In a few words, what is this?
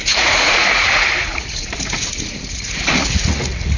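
cast net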